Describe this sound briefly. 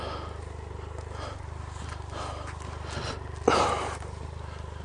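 Triumph Explorer XCa's three-cylinder engine running steadily at low revs.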